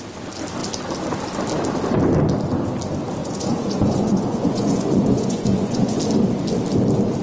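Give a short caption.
Thunder rumbling over steady heavy rain.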